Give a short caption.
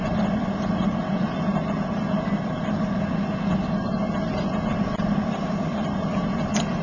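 Steady background noise with a constant low hum and a few faint ticks.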